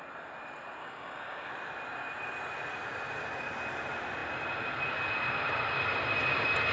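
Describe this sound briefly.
Airbus A300-600ST Beluga's two General Electric CF6-80C2 turbofan jet engines at takeoff power, growing steadily louder as the aircraft rolls toward the listener and lifts off.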